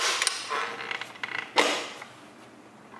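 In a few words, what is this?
stand mixer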